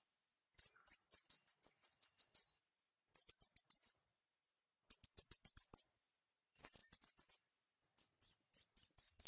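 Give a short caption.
Very high-pitched, bird-like chirping.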